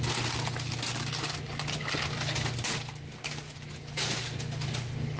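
Crumpled brown packing paper crinkling and rustling as a boxed figure is pulled out of it, in a series of bursts with a few sharp crackles. They die down about three and a half seconds in.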